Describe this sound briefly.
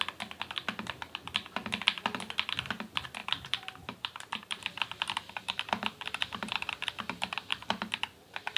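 Steady, fast typing on a Royal Kludge RK68 mechanical keyboard fitted with KTT Red Wine linear switches lubed with Krytox 205g0, a dense run of keystrokes.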